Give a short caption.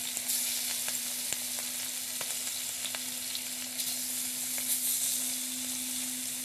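Pieces of turmeric-and-salt-coated fish shallow-frying in hot oil in a kadai: a steady sizzle with scattered pops and crackles.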